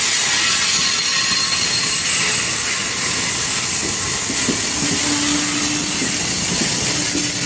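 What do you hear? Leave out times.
NJ Transit Multilevel passenger coaches rolling slowly past on a station track, wheels and brakes squealing high as the train slows.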